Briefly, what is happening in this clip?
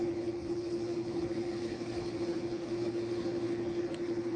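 Boeing 737-800's CFM56-7B turbofan engines during landing.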